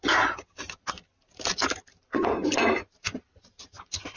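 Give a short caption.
Close-miked eating sounds from braised marrow bones and meat: pulled apart by gloved hands, bitten and chewed, in many short irregular wet smacks and tearing noises.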